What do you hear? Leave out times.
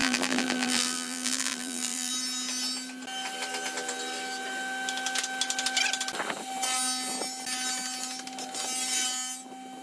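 Wooden boards and slats being handled, knocked and slid into place by hand, with many short knocks and scrapes of wood on wood. A steady mechanical hum runs underneath throughout.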